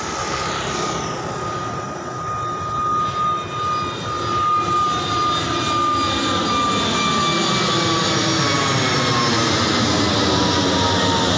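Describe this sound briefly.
A jet airliner on approach grows louder as it comes in and passes overhead.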